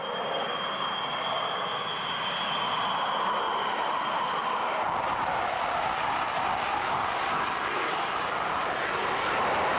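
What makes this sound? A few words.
jet aircraft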